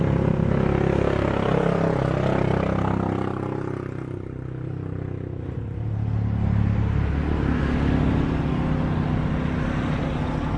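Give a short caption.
Jet airliner engines at take-off power as the plane lifts off and climbs away.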